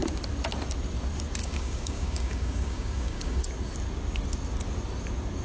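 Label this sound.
plastic wrap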